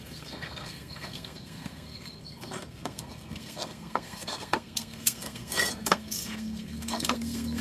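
Hands handling fiberglass exhaust packing and tools on a concrete floor: light rustling with scattered sharp clicks and clinks, busiest in the second half. A faint steady low hum comes in over the last three seconds.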